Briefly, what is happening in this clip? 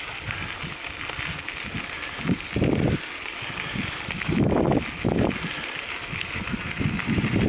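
Bicycle rolling along a crushed-gravel trail: a steady rush of tyre and riding noise.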